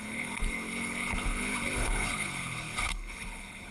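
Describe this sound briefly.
Quad ATV engine running and revving up and down, with several sharp knocks from riding over rough ground.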